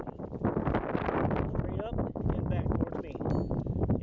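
Strong wind buffeting the microphone in a steady rumble, with brief indistinct voices in the middle.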